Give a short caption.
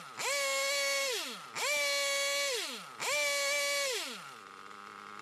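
GO GX5-R nitro engine in an RC buggy revving in a string of quick throttle blips, each rising and falling in pitch.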